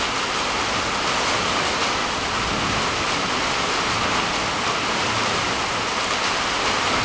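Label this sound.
rain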